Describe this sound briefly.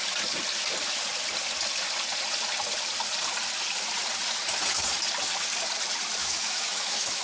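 Shallow creek water running steadily over rocks, with a few scattered sharp knocks.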